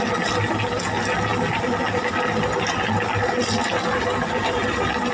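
A pot of meat stew bubbling on a gas burner: steady boiling with a few faint small pops.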